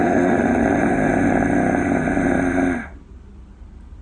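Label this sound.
lion roar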